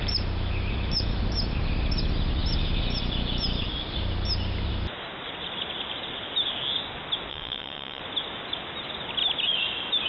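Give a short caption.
Wild songbirds chirping and trilling over a low, steady rush of running stream water.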